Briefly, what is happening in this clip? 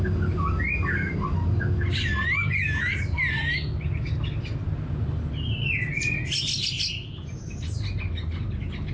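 Orange-headed thrush singing a run of short varied phrases: whistled slurs mixed with rapid buzzy rattles, with brief gaps between phrases. A steady low rumble runs underneath.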